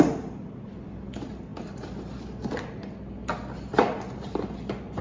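Plastic emergency light bulbs being handled in a cardboard box: about half a dozen light taps and clicks, scattered and irregular. A brief vocal sound comes right at the start.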